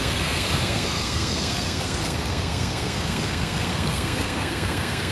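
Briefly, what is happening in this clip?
Steady outdoor street noise: a low, even hum of distant road traffic with no distinct events.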